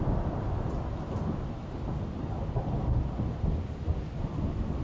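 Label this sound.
thunderstorm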